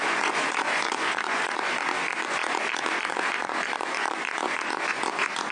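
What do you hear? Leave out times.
Large crowd applauding: a dense, steady patter of many hands clapping.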